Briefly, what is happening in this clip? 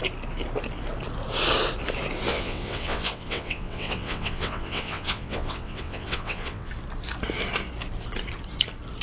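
Close-miked eating: chewing and biting through mouthfuls of Indomie Mi Goreng instant noodles and air-fried Vienna sausages.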